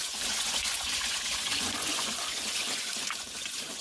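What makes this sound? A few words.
running water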